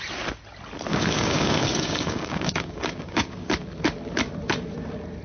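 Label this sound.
pool water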